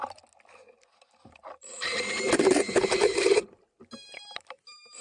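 Electric thruster motors of a homemade underwater drone running in loud bursts, with a steady whine over churning water, cutting in and out. The drone is malfunctioning and running haywire.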